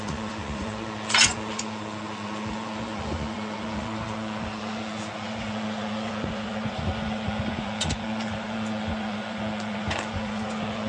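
Metal clicks and clinks of hand tools working the bolts of a scooter engine's casing during teardown, with three sharper clicks about one and a half, eight and ten seconds in. Under them runs a steady hum from some running machine.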